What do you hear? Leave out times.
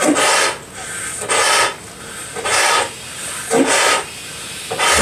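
A person inflating a large clear bobo balloon by mouth.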